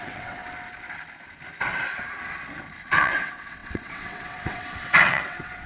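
Steam locomotive working slowly past, its exhaust giving four loud, unevenly spaced chuffs over a steady background.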